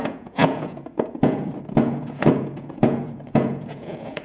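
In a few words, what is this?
slime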